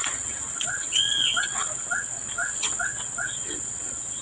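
A bird calling: a run of about eight short, arching whistled notes, roughly three a second, starting about half a second in and stopping after the middle. Beneath it runs a steady high drone of forest insects.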